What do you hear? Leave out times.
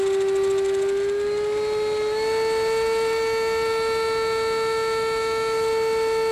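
Radio-controlled L-39 Albatros model jet's ducted-fan power unit whining steadily in flight, heard from on board.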